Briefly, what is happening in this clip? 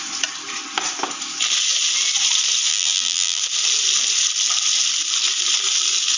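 A metal ladle clinks against a pot and bowl as boiled potatoes are lifted out of their water.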